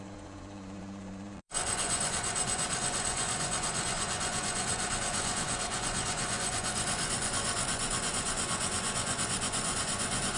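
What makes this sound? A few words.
machine tools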